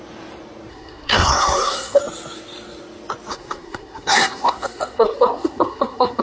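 A sudden loud cry about a second in, then a person laughing in short quick bursts, about four a second, that grow stronger near the end.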